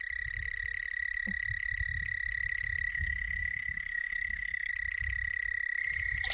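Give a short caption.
A frog calls in one long, steady, high trill.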